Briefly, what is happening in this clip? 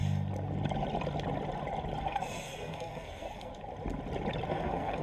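Scuba breathing heard underwater.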